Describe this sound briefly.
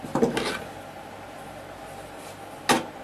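Small metal tools clinking and knocking on a workbench.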